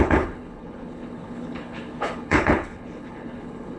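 Spatula knocking and scraping against a plastic mixing bowl while batter is scraped out of it: two short clusters of sharp knocks, about two seconds apart.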